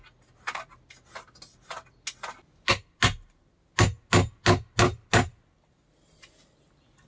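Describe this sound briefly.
Birds chirping in short falling phrases, with scattered light knocks and clicks that grow busier.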